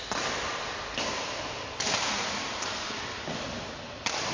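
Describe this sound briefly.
Badminton rally.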